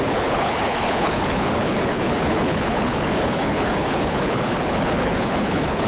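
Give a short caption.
Loud, steady rush of wind over the microphone of a camera riding with a person flying face-down along a zip wire at speed.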